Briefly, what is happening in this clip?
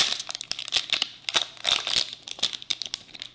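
Wrapper of a Topps Opening Day baseball card pack being torn open and crinkled by hand.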